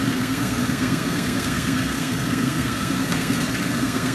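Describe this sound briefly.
Mackerel frying in a covered wok, a steady sizzle with a few faint spatters, over a steady low mechanical hum.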